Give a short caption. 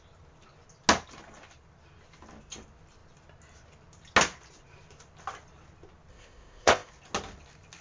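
Partly filled plastic water bottle flipped and landing on a tabletop over and over.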